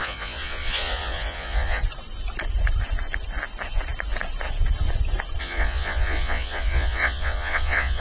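Daiwa Tatula baitcasting reel and rod during a cast and retrieve. A few sharp clicks and a brief hiss come first, then a steady run of light clicks, about three to four a second, as the reel is cranked and the walk-the-dog lure is worked back.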